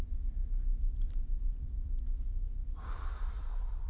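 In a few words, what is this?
rumble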